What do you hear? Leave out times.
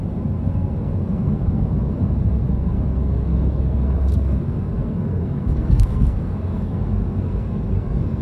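A car driving on city streets: a steady low rumble of engine and road noise, with a few faint clicks.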